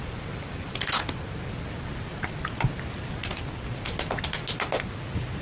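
Fingertips patting and tapping toner into the skin of the face, making light, sharp taps. There is a quick flurry of taps about half a second in, then scattered single taps over the next few seconds.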